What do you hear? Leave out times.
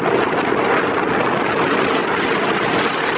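Wind rushing over the microphone of a moving motorcycle, a loud steady noise with a faint steady hum underneath.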